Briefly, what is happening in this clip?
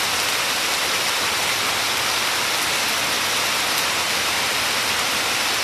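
Steady rain falling on garden plants, lawn and a flagstone patio: an even, unbroken hiss with scattered drop ticks.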